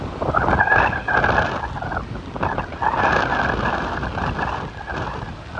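Strong wind buffeting the microphone in gusts, over the steady rush of heavy surf breaking on the beach below.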